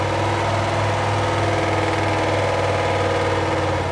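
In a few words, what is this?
van engine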